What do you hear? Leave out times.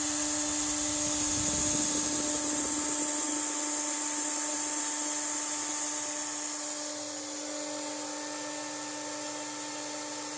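CNC router spindle milling 20 mm C250 aluminium tooling plate with an end mill: a steady cutting tone over the steady hiss of the mist-coolant air nozzle.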